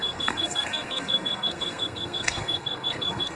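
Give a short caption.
Handheld 3D Locator groundwater detector beeping while scanning.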